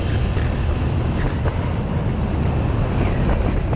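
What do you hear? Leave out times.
Motorbike engine running steadily with wind rushing over the handlebar-mounted microphone while riding in city traffic.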